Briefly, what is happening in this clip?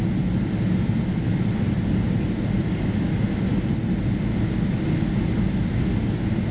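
Boeing 747-400 jet engines at idle as the airliner taxis: a steady, loud rumble with a thin, constant whine.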